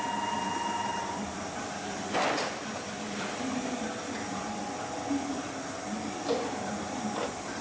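Komori offset printing press inching its plate cylinder round while a new plate is wrapped onto it: a steady mechanical hum, with a short hiss about two and a half seconds in and a couple of light clicks later.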